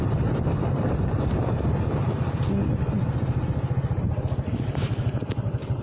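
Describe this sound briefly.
Motorcycle engine running steadily as it rides along, a constant low hum.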